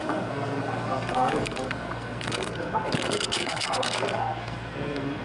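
Indistinct voices of people talking over a steady low hum, with a rapid run of sharp knocks and clicks around the middle.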